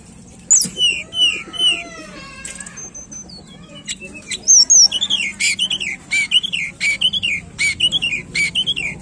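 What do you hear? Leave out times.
Hill blue flycatcher singing.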